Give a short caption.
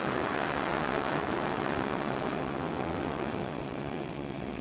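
River rapids.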